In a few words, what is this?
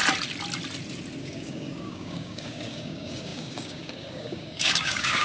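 water splashing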